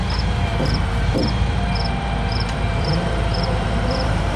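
Log truck's engine and crane hydraulics running steadily as the empty grapple swings back, with one short knock about a second in. Crickets chirp in a steady rhythm, about two chirps a second.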